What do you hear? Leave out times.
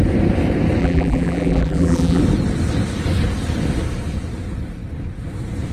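A punctured, fully charged 6S lithium-polymer battery venting and burning in thermal runaway.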